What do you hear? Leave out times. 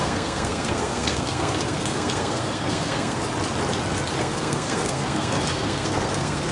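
Steady rain falling, with scattered single drops ticking close by.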